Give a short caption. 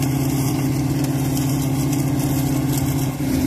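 Oxbo 9630 sweet corn harvester running as it picks, a steady engine drone with machinery noise. The level and pitch jump abruptly several times.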